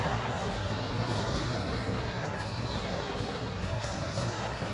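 Sports-hall din from volleyball play on hardwood courts: balls being hit and bouncing, with a few sharper impacts standing out.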